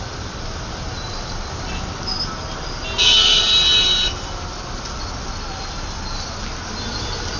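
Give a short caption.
Slow city traffic on a rain-wet road: a steady rumble of engines and tyres, with car horns honking several times.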